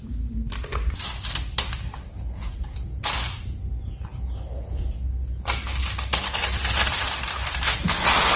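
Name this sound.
aluminium foil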